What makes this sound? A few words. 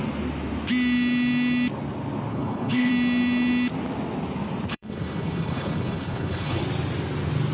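beeper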